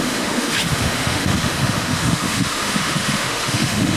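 Wind buffeting the microphone, an uneven low rumble, with one short, sharp tick about a second in.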